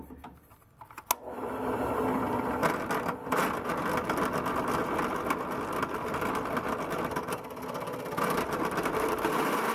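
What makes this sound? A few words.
drill press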